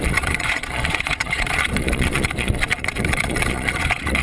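Mountain bike riding down a rough dirt and stone trail, rattling and clattering over the bumps against a steady rushing noise.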